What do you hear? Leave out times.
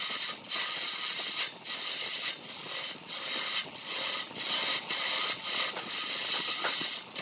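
A turning tool cutting a wood-and-blue-resin blank spinning on a wood lathe.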